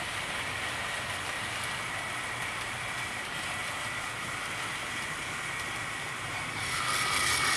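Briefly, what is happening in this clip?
00 gauge model trains running on a layout: a steady, high electric motor whine over the rattle of wheels on the track.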